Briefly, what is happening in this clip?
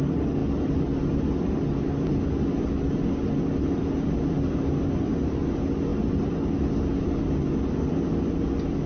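Steady low hum of a running machine, with one constant tone in it and no change in level.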